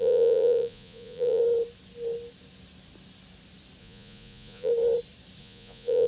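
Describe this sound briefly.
Grass insects such as crickets chirring in a steady high continuous tone.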